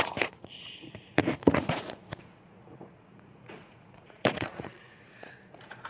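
Plastic Lego bricks clicking and clattering as they are handled, in three short bursts: at the start, around two seconds in and around four and a half seconds in.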